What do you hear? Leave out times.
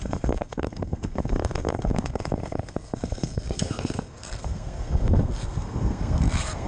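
Spinning reel and rod rattling and scraping as a hooked yellowtail snapper is reeled up to a bridge, with wind on the microphone.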